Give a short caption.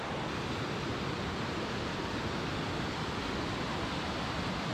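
Mountain waterfall rushing down over rocks: a steady, dense wash of water noise.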